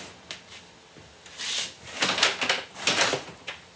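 Things being handled and moved about: a couple of light knocks, then three short scraping, rustling noises in the second half.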